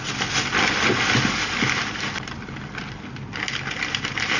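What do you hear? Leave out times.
Clear plastic zip-top bags crinkling and rustling as they are handled and packed with frozen baked goods, in irregular bursts with short quieter gaps.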